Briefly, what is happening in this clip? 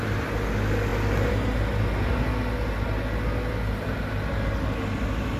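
Diesel engine of a Caterpillar wheel loader with a log grapple running steadily as the machine drives past with a load of timber posts and moves away.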